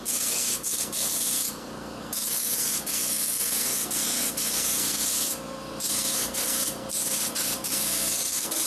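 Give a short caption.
Compressed-air spray gun laying on Raptor bed-liner coating: a loud, steady hiss of air and spray, broken by a few short pauses when the trigger is let off.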